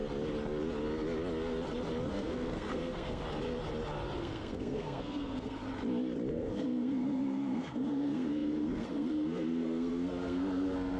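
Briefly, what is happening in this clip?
KTM two-stroke enduro motorcycle engine being ridden hard, its revs rising and falling continuously.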